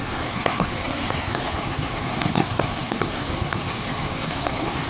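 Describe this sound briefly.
Irregular sharp taps and knocks, sometimes two or three in quick succession, over a steady background hiss.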